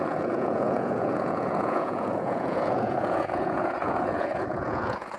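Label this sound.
skateboard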